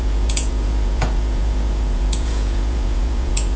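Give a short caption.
Computer mouse clicking.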